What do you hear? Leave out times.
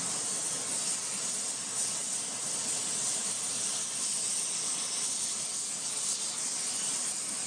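Gas brazing torch flame hissing steadily as it heats the edge of a steel hammer to braze on TufCote hardfacing alloy.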